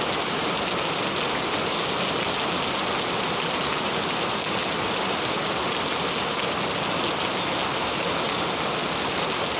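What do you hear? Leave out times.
Gentle rain falling steadily: an even hiss of many small drop hits, with no change in strength.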